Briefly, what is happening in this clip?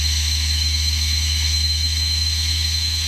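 SEPECAT Jaguar's Rolls-Royce Turbomeca Adour turbofan running steadily on the ground: a loud, even high-pitched whine over a low rumble.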